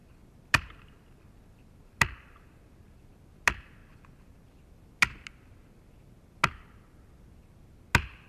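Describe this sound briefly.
A 4 lb Dayton-pattern felling axe chopping into a birch trunk.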